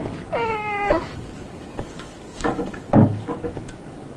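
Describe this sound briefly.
Newborn Akita puppies whimpering: a short high squeak.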